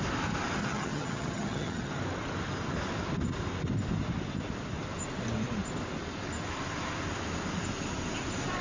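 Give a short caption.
Road traffic ambience: cars running and passing close by, with indistinct voices of people nearby.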